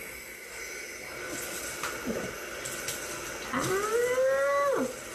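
Faucet running into a bathroom sink while water is splashed onto a face and runs off it during rinsing. About four seconds in, a drawn-out wordless vocal sound rises slightly in pitch and holds for about a second; it is the loudest thing here.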